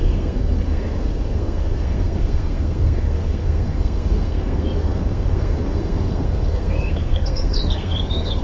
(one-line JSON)
{"title": "Hovedgade, Nexø, Denmark - Flying oystercatcher", "date": "2017-05-14 11:46:00", "description": "Flying oystercatcher, passing in front of recorders. Low mud sound. Some wind noise on the mics.\nPassage d’huîtrier pie. Faible bruit de vase. On peut entendre le vent sur les microphones.", "latitude": "55.03", "longitude": "15.12", "altitude": "1", "timezone": "Europe/Copenhagen"}